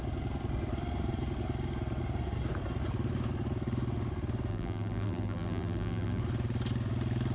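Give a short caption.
Dirt bike engine running at a steady, even pitch, heard from on the bike as it rides along a dirt trail.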